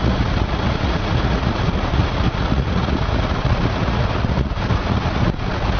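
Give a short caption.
TCB Rabtech 500 Turbo vehicle driving at a steady speed: engine and road noise mixed with heavy wind on a hood-mounted microphone, with no clear change in pitch or level.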